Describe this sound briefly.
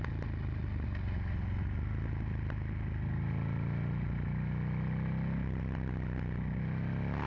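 Buell XB9SX's 984 cc air-cooled V-twin running at road speed through an aftermarket Penzl exhaust with its flap open, heard close to the muffler.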